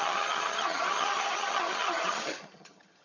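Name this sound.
drill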